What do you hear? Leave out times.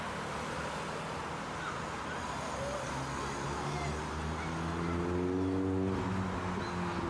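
Road traffic passing steadily.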